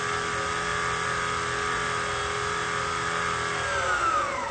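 Precision Matthews PM-25MV milling machine's motor and belt-and-pulley speed-doubler drive running steadily at close to 5,000 RPM, a speed the owner says it is not happy at. About three and a half seconds in it is slowed down and its pitch falls.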